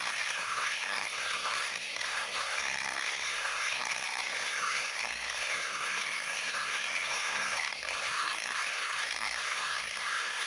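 A high-speed rotary grinder runs with a single-cut carbide burr, cutting inside the exhaust port of a Yamaha Blaster two-stroke cylinder. It is a steady whine whose pitch dips and recovers over and over as the burr bites and is kept moving around the port.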